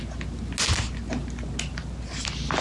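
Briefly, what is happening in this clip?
Foil Pokémon booster pack wrapper crinkling and tearing as it is pulled open by hand.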